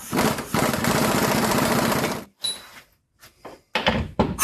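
Impact wrench hammering in two bursts of a second or two each, running a bolt down on a long extension until it is just snug.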